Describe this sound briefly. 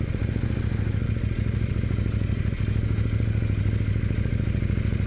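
KTM 790 Duke's parallel-twin engine running steadily at low revs, heard from the rider's seat as the bike rolls slowly in traffic.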